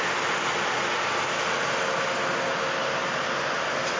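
Loram RG314 rail grinder passing with its grinding stones working the rail: a steady rushing noise with a faint hum beneath it.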